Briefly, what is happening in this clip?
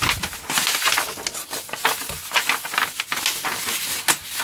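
Paper instruction booklet being handled and its pages turned by hand: irregular crackling and rustling of paper.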